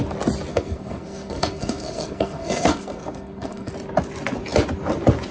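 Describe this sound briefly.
Hands handling a cardboard gingerbread house kit box: scattered taps and knocks with some rustling.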